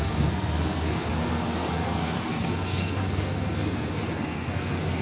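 Diesel engine of a fuel tanker tractor-trailer running at low revs as the truck pulls slowly along a road: a steady low rumble with road noise over it.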